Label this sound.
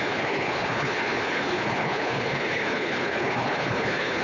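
passenger train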